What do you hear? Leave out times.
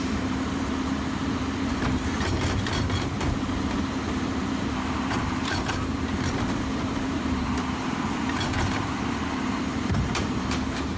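Crane Carrier garbage truck's diesel engine running at a steady speed while the rear cart tippers of its Leach packer body lift and dump plastic carts. Sharp clanks of carts knocking against the tipper and hopper come several times.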